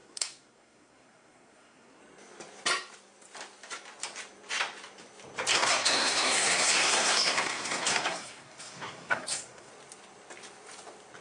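Two clicks of a pull-chain light switch. Then a run of knocks and clacks as a sectional garage door is unlatched, and a loud rattling rush for about two and a half seconds as the door rolls up its tracks, with a few knocks after it.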